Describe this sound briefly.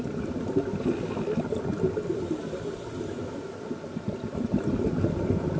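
Scuba regulator breathing heard underwater: a short hissing inhale.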